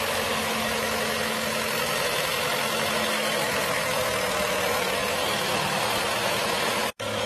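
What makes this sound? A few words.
tractor engine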